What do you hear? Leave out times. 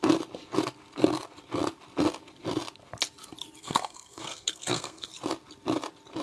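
Close-miked crunching of ice blocks coated in matcha and milk powder, bitten and chewed.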